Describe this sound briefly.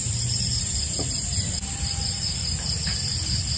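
Night-time crickets chirping: a steady, high-pitched trill with a low hum underneath.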